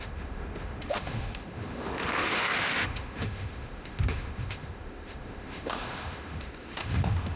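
Badminton racket strings hitting a shuttlecock during a rally: several sharp cracks about one to two seconds apart. There is a brief rush of noise about two seconds in.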